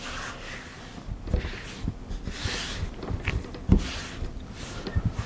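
Hands pressing and turning a ball of shortcrust pastry dough on a silicone mat: soft rubbing and small dull thuds, with a firmer knock about three and a half seconds in.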